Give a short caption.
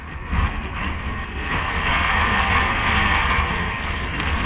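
Wind buffeting a helmet-mounted action camera's microphone and mountain bike tyres rolling over loose gravel and dirt on a fast descent, a steady rushing noise that swells and fades with speed, with the odd knock from bumps in the trail.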